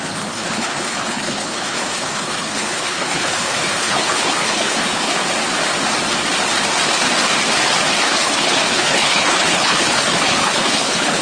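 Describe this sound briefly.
Audience applauding, an even patter of many hands clapping that slowly grows louder.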